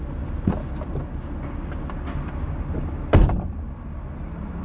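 A car's driver door opening and, about three and a half seconds in, slammed shut with one loud thump, heard from inside the car.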